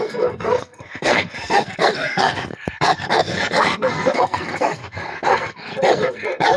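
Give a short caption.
Dog barking aggressively and without a break, a guard dog's warning at someone close by.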